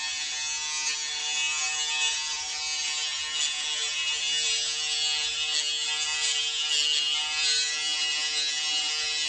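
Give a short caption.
Braun Series 5 (50-W4200cs) foil electric shaver running while shaving stubble: a steady hum with a hiss above it.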